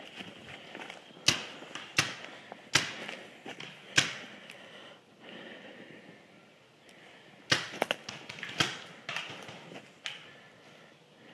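Paintball markers firing: sharp single pops of compressed-air shots, four spaced shots in the first half, then a quicker volley of about five.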